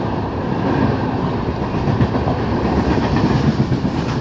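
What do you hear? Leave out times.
Passenger coaches of an Indian Railways InterCity superfast express passing close by at speed. The wheels rumble and clatter on the rails.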